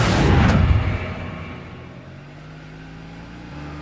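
SUV engine revving as the vehicle pulls away: a loud rushing burst for about a second that dies away into a steady low engine hum.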